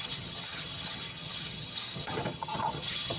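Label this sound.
wok stirring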